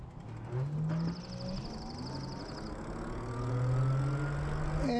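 Electric bike motor whining as the bike speeds up, its pitch climbing steadily. A fast, high buzz runs for about a second and a half from about a second in.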